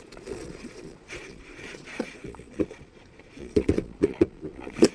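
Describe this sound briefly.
Irregular knocks, clicks and scrapes of gear being handled aboard a small fishing boat, over a steady low wash of wind and water.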